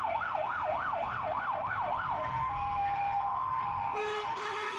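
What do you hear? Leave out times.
Several fire engine sirens sounding together as a column of fire trucks passes, slow rising-and-falling wails overlapping.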